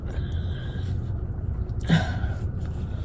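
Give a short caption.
Steady low rumble inside a car.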